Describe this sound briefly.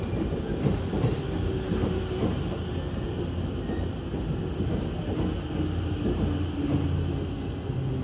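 JR East E257 series electric train pulling into the platform, its wheels clicking over the rail joints over a steady rumble as the cars roll past, with a faint whine as it slows.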